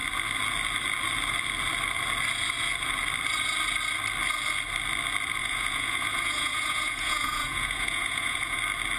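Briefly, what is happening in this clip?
Timberjack 201 log skidder's engine running steadily as the machine drives, heard close to its vertical exhaust stack.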